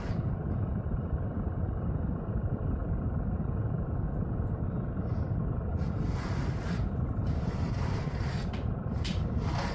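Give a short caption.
Pet brush strokes through a Jindo-mix dog's fur, a soft rasping swish with each stroke, over a steady low hum.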